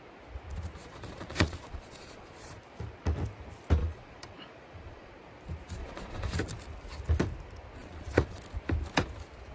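Kitchen knife cutting and peeling an onion on a chopping board: about a dozen irregular knocks and cracks of the blade, a second or so apart.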